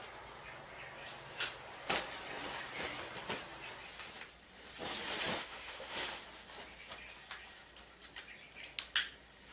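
Handling noise from a person moving about a room: cloth rustling with scattered light clicks and knocks, the sharpest one near the end.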